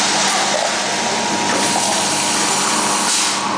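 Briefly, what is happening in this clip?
Automatic cup filling and sealing machine running: a steady mechanical noise with a constant hum, as the chain conveyor indexes the cup plates and the filling nozzle dispenses liquid into the cups.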